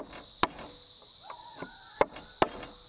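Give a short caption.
Steady high-pitched chorus of crickets and other insects, with scattered sharp knocks and taps.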